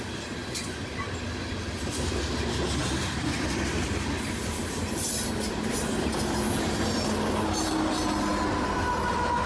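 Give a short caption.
Loaded coal hopper cars of a freight train rolling past close by, steel wheels on the rails with a few spells of high-pitched wheel squeal.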